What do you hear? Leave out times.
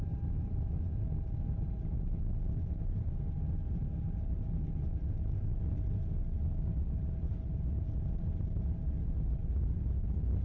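Boeing 777-300's twin jet engines heard from inside the passenger cabin.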